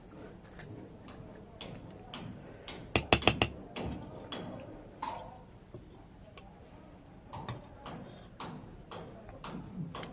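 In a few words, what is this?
chewing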